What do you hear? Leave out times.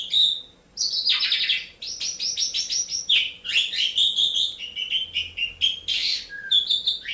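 Asian pied starling (jalak suren) singing energetically and without pause: a varied stream of whistles, chattering runs and harsh notes, with short bursts of rapid clicking.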